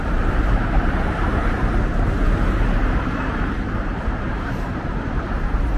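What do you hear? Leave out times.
Steady city street ambience: the low, even rumble of road traffic, with no single event standing out.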